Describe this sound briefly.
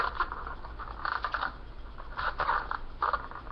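Scissors cutting through the lid of an egg carton: a run of short, irregular snips.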